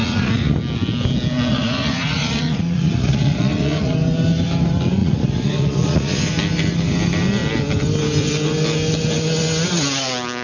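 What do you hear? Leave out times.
Racing quad (ATV) engines at full throttle, the engine note climbing in steps as the gears are run through.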